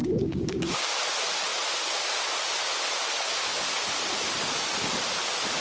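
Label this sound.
river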